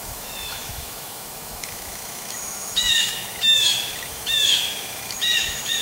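A bird calling in woodland: a run of about five short, harsh calls in quick succession starting about three seconds in, over faint outdoor background noise.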